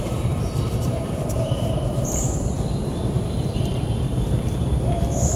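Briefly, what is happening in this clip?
Outdoor ambience.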